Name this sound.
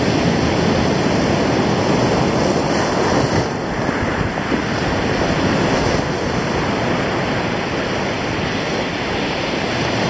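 ocean waves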